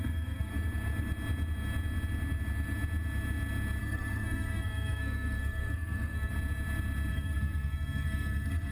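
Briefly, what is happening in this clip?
Cabin noise of an AS350 B3 single-engine turboshaft helicopter in flight, heard from inside the cockpit. A steady low drone from the rotor and engine runs with a constant high whine over it.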